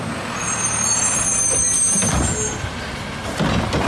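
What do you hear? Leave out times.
Front-loading garbage truck's engine running as the cart-grabbing arm on its front container picks up and lifts a wheelie bin.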